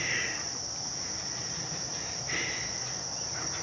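Steady high-pitched chorus of insects in the woods, with a couple of brief, fainter sounds near the start and about halfway through.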